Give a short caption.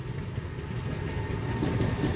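Passenger train hauled by an EP20 electric locomotive rolling in and passing close by.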